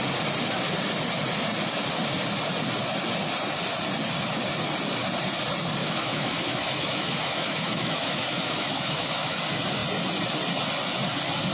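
Water released through a dam's spillway gates, pouring down the dam face in a massive torrent: a steady, dense rush of water.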